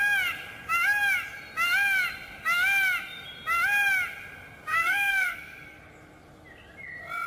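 Peacock calling: a series of six loud, arched, nasal calls at about one a second, then a short pause and one longer, flatter call near the end.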